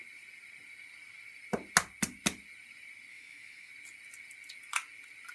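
A raw egg knocked four times in quick succession against a hard edge to crack its shell, about one and a half seconds in, then a single lighter click near the end.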